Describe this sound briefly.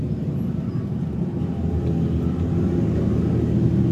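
Steady low rumble of a large hand-spun potter's wheel turning on its pivot while a small clay pot is thrown on it.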